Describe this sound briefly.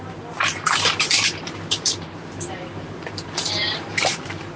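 Clear plastic cellophane wrapping on a pack of scrapbook paper crinkling and rustling as it is handled and opened, in short, irregular crackles.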